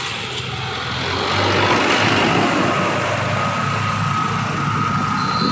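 JCB 3DX backhoe loader's diesel engine running as the machine drives past on the road, louder about two seconds in, with a faint steady whine in the second half.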